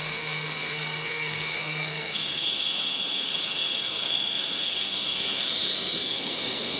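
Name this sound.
jet engine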